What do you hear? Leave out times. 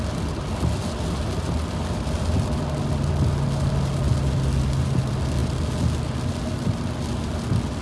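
Steady road noise of a car driving on a wet highway in the rain, heard from inside the cabin: tyre hiss on the wet road and engine hum, with rain falling.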